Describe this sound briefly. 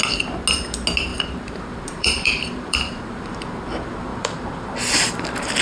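Metal chopsticks clicking and scraping against a bowl while gathering noodles.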